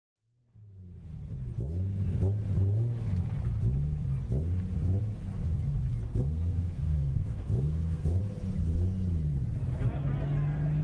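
Turbocharged Toyota 2JZ straight-six in a Nissan 240SX drag car, revved again and again so its pitch rises and falls about once a second, then held at a steady high rev from about nine and a half seconds in.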